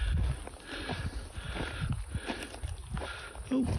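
A hiker's footsteps crunching on a rocky, gravelly trail, a few irregular steps; a short exclaimed 'Oh!' near the end.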